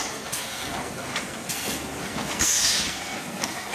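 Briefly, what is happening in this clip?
Six-cavity PET bottle stretch blow molding machine running.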